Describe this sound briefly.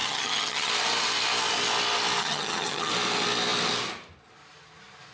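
Cordless power saw cutting through plywood.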